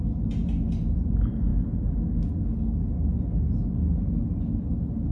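Steady low rumble with a low hum, with a few faint light clicks.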